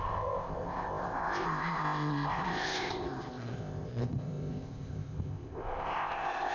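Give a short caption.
MARC Ford Focus race car's 5.0-litre Coyote V8 at racing speed, passing several times. Its pitch climbs under acceleration and drops on lifts and downshifts, with a few sharp exhaust pops on the overrun.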